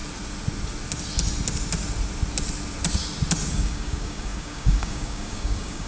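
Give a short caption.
Computer keyboard keys being pressed: a quick run of about seven taps.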